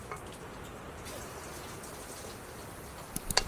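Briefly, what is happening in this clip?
A few light clinks of a metal cooking pot and utensils as roasted chickens are packed into the pot.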